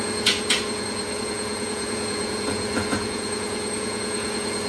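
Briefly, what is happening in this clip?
Indesit front-loading washing machine on a fast spin: the drum and motor run at speed with a steady rumble and a steady high whine.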